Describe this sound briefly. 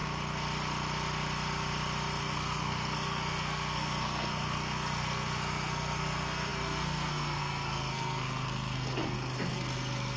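Small gasoline engine of a Vermeer walk-behind trencher running steadily at high speed.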